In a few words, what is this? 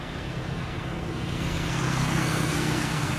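jet engine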